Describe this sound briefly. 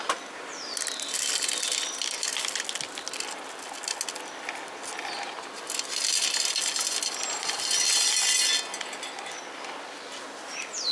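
Gritty granular bonsai soil rattling and scraping in a plastic pot as it is handled and pressed around the roots. The sound comes in several short bursts with quiet gaps between.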